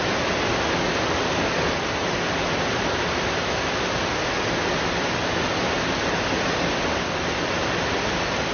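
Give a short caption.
Heavy rain falling steadily on dense forest foliage, a continuous even hiss.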